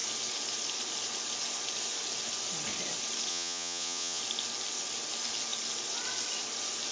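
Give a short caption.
Butter melting in hot olive oil in a frying pan, sizzling steadily.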